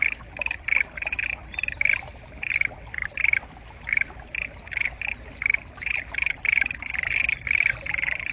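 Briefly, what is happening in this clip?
A chorus of frogs in flooded rice paddies, which the recordist takes mainly for black-spotted pond frogs (tonosama-gaeru). The frogs are starting up again.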